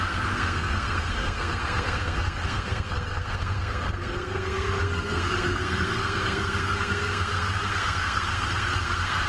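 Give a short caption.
Steady rushing wind noise on an onboard GoPro's microphone at track speed on a sportbike, with the motorcycle engine's note faintly underneath, rising and falling in pitch as the rider accelerates and shifts.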